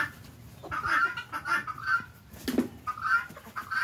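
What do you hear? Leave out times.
Helmeted guineafowl calling: harsh, repeated short calls in clusters with brief gaps.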